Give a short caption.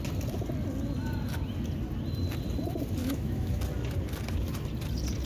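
Racing pigeons cooing in a flock.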